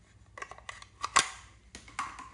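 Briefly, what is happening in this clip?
Small plastic cosmetic containers, a pink cosmetics case and a nail polish bottle, handled and opened by hand.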